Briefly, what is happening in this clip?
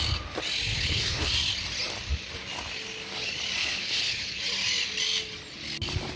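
Footsteps through riverbank brush and grass: irregular rustling swells with a few soft thuds underfoot.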